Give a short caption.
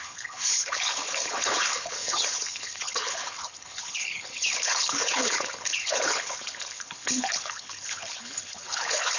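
Water splashing and sloshing as people wade in a shallow stream and grope through it by hand, catching snails; irregular splashes and trickles.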